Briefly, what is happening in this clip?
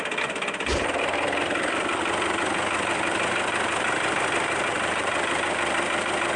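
A small engine runs steadily with a constant hum.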